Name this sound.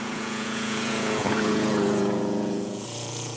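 race car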